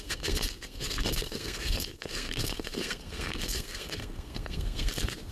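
Leafy brush rustling and scraping against the camera as someone pushes through an overgrown trail, with irregular crackles and crunches of footsteps and snapping twigs.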